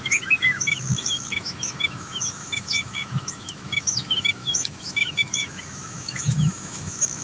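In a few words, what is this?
bird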